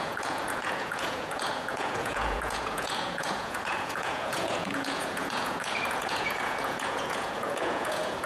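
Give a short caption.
Table tennis warm-up rally.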